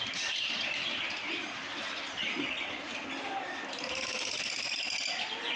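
A flock of caged lovebirds chirping and chattering continuously. About three and a half seconds in comes a louder, fast rattling run of pulses, roughly ten a second, lasting just over a second.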